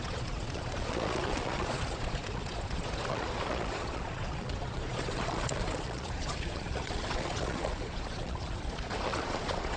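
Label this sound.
waves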